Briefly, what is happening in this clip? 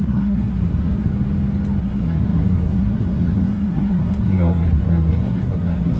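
Steady low drone inside a Southwest Airlines Boeing 737 cabin while the aircraft stands still, with faint passenger voices now and then.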